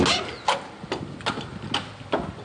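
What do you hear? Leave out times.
A key working the deadbolt of an exterior door: a string of sharp metallic clicks and knocks.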